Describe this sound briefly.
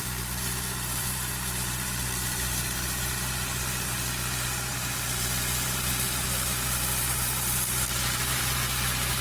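Tractor engine running steadily as the rice-field stubble-rolling tractor drives its large cage wheels through the flooded paddy.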